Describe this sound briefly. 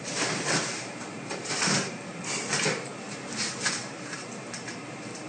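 A kitten batting and tugging at unrolled toilet paper: faint, irregular paper rustles and swishes.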